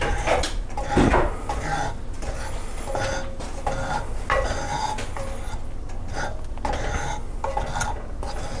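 Wooden spoon stirring a cream sauce in a cast-iron skillet, scraping and knocking against the pan in short irregular strokes.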